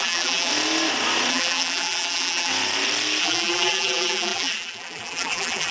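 Nitrous Top Sportsman drag car's V8 held at high revs during a burnout, the rear tires spinning in thick smoke. The engine note climbs slowly and then falls, dropping away about four and a half seconds in before picking up again near the end.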